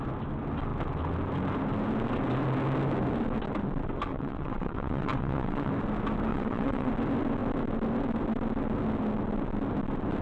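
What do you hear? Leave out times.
Tow truck's engine running under way, heard from the cab, its pitch rising and falling repeatedly as it accelerates and changes gear, with frequent short clicks and rattles.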